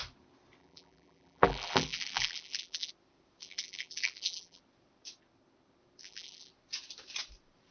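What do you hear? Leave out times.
Metal baking pans being handled: a loaf tin and a roasting tray knock and clink against each other and against the oven and worktop, giving several separate sharp thunks with light scraping between them.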